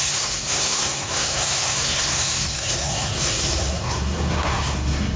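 Thin clear plastic garment bag crinkling and rustling in irregular bursts as a jacket is pulled out of it, dying down about halfway through into softer cloth rustling.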